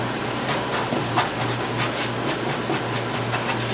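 Felt-tip Sharpie marker writing on paper: a string of faint, short strokes as words are written out.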